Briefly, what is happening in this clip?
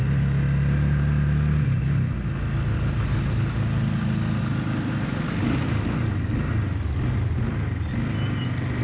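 Small motorcycle's engine running steadily at cruising speed, with road noise.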